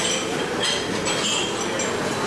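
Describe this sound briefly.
Busy ship's galley: steady loud machinery and ventilation noise with frequent short clinks of plates and metal utensils.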